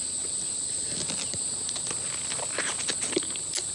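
Someone biting into and chewing a soft, ripe peach: faint wet mouth sounds and small clicks, with two sharp clicks near the end. A steady high insect trill goes on behind.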